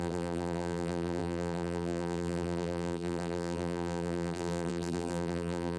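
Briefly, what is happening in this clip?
Steady jet engine and airflow noise inside the cabin of an Airbus A321 on its descent, with a low hum running through it.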